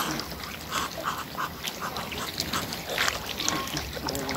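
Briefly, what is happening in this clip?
Muscovy ducks calling faintly.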